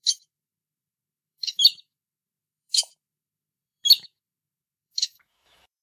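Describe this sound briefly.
Sintar, the buff-banded rail, calling.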